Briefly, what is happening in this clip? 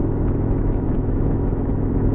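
Harley-Davidson Road King's V-twin engine running steadily at highway cruising speed, with wind rushing past the microphone.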